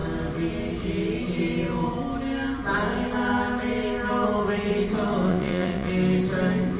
Sanmin St., Hualien City - Funeral
Funeral, Chanting voices, Traffic Sound
Binaural recordings
Zoom H4n+ Soundman OKM II
Hualien County, Taiwan, 24 February